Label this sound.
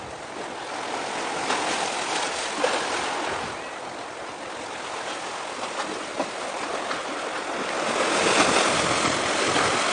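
waves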